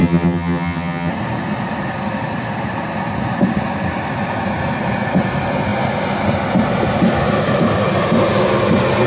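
Siemens ES64U4 electric locomotive pulling its train slowly away from the platform: steady electrical whine and fan noise with scattered sharp clicks from the wheels, growing louder as it draws past.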